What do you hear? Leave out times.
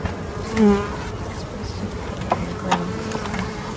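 Honeybees buzzing around an open hive.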